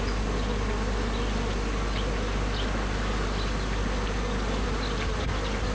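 Honeybees buzzing in flight at the entrance of a hive, a steady hum. A brief low bump sounds near the end.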